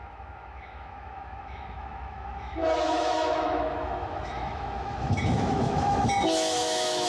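Multi-chime air horn of a Union Pacific diesel freight locomotive blowing as the train approaches, much louder from about two and a half seconds in. Near the end the horn breaks off briefly and sounds again slightly lower in pitch as the lead locomotive passes, over the rising rumble of its diesel engines.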